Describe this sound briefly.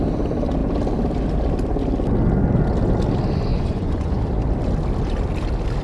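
Steady low rumble of wind buffeting a GoPro's microphone.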